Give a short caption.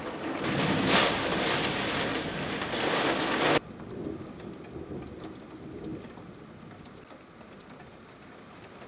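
Thunderstorm: heavy rain pouring down, with thunder rumbling now and then.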